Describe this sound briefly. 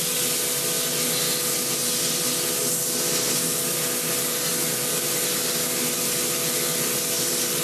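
A wood lathe and a dust collector come up to speed with a rising hum.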